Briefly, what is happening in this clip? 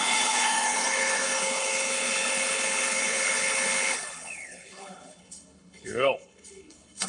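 Hydraulic power pack's electric motor and pump starting and running with a steady whine.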